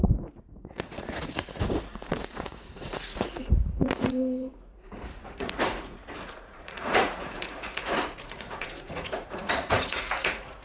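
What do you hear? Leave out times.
Knocks, thuds and rustling as a handheld camera is carried and handled, with the bangs of a door being opened.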